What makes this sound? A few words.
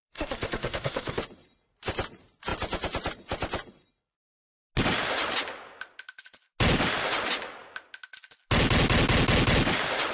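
gunfire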